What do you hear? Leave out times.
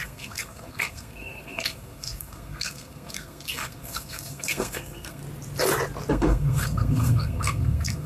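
Close-miked chewing of a mouthful of rice and fish curry: a faint, steady patter of small wet mouth clicks and smacks.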